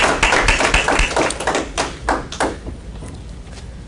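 A small group applauding by hand, the clapping thinning out and stopping about two and a half seconds in.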